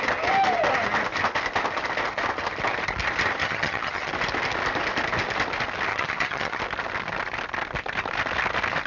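A crowd applauding: many people clapping their hands together in a dense, steady patter.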